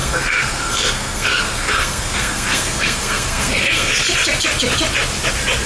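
A dog panting steadily close to the microphone, about two pants a second.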